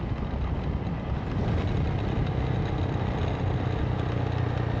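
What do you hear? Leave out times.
Motor scooter engine running steadily under way, a low hum over a broad rush of wind and road noise.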